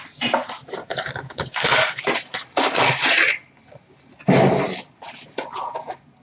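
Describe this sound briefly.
Packaging being torn open and handled as hockey card blaster boxes and packs are opened: crinkling and tearing of pack wrappers and cardboard, plus cards being shuffled.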